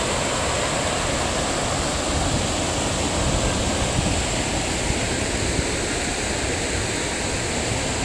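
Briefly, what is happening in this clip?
Water from a large fountain pouring over the rim of its round basin and splashing into the pool, with arcing jets landing in the water: a steady rushing.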